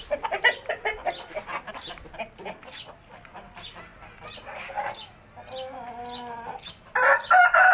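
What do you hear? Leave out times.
Gamecocks (fighting roosters) clucking and calling.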